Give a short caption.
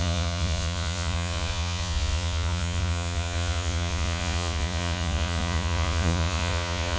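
Mahindra Arjun tractor's diesel engine running steadily as it drives through shallow floodwater, over the continuous rush and splash of water pushed aside by its front and tyres.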